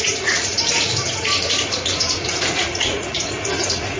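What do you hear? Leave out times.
Bay leaves sizzling and crackling in hot oil in a kadai as the oil is tempered, the sizzle slowly dying down.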